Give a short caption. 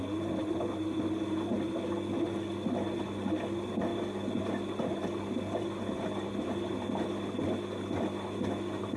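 Whirlpool AWO12963S washing machine taking in water, with a hiss of water running into the drum.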